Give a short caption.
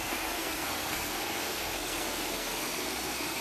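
Stream water rushing over rock ledges in small cascades, a steady rushing hiss.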